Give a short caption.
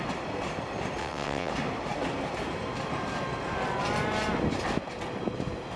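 Empty log wagons of a TasRail freight train rolling past, a steady rumble of steel wheels on rail with clicking from the wheels.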